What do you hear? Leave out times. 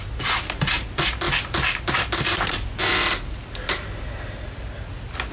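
Paintbrush spreading a glue-and-glitter mix over paper.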